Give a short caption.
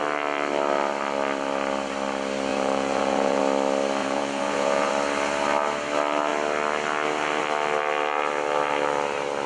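North American SNJ-5 Texan's nine-cylinder Pratt & Whitney R-1340 radial engine and propeller running during an aerobatic routine.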